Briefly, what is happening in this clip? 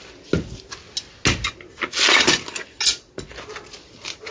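Dry coconut husk being torn apart by hand: the coir fibres rip in short, irregular rasps with brief pauses between pulls.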